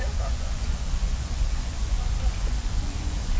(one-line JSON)
{"title": "Bredereiche, Fürstenberg/Havel, Deutschland - midnight at the river Havel", "date": "2019-07-12 23:55:00", "description": "fish are still jumping, another distant party is going on, cars still rumble over coblestones\n(Sony PCM D50, Primo EM172)", "latitude": "53.14", "longitude": "13.24", "altitude": "53", "timezone": "Europe/Berlin"}